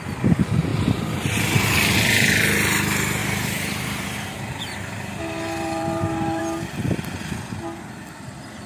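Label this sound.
train horn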